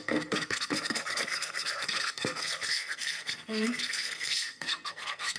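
A utensil stirring cornstarch into a thin soy-based sauce in a bowl, with fast, rhythmic clinking and scraping against the bowl and a brief pause about four and a half seconds in.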